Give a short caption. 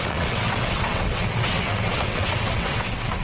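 Loaded covered hopper cars of a heavy freight train rolling slowly past, their steel wheels clicking on the rails. Under them runs a steady low drone from the EMD SD70ACE locomotives' two-stroke 710 diesels, working hard to haul the train up the grade.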